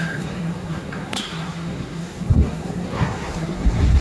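A single sharp click about a third of the way in, a light switch being flicked as the room is darkened, then a low thump like a footstep, over a steady low hum.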